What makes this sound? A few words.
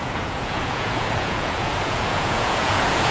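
foghorn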